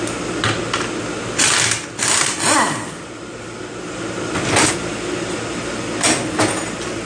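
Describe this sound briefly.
Scattered sharp clicks and knocks of hand tools and bolts being handled on an automatic transmission under teardown.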